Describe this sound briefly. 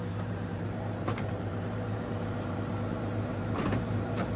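Cummins diesel engine of a medium-duty International truck idling steadily, heard from inside the cab.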